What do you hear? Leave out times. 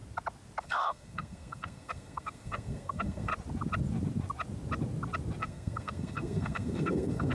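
Red-legged partridge calling.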